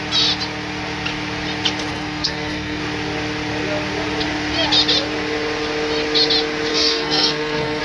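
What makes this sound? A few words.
finch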